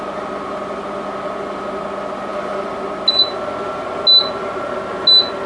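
Panasonic NE-1880 commercial microwave oven running with a steady hum, then three short high beeps about a second apart in the second half as its countdown runs out and the heating cycle ends.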